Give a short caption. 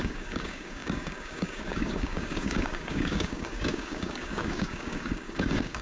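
Touring bicycle rolling down a steep, rough dirt track of leaves and loose stones: the tyres crunch over the ground and the bike rattles with many irregular knocks and clicks over a low rumble.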